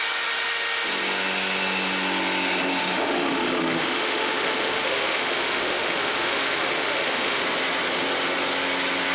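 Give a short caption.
Table-mounted router running at speed, a steady high whine, while a wooden board is fed along the fence.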